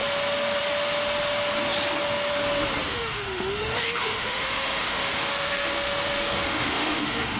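DeWalt 38-litre wet and dry vacuum running at full power and sucking up water from buckets: a loud steady motor whine. Its pitch dips about halfway through and recovers, and near the end the motor winds down with a falling whine as it is switched off.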